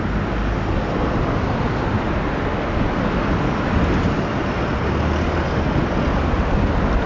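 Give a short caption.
Steady outdoor rumble of passing road traffic, with a low hum that comes and goes.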